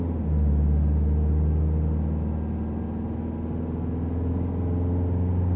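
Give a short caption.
Opel Insignia 2.0 CDTi four-cylinder diesel, fully warmed up, heard from inside the cabin while its revs are raised from idle to about 3000 rpm.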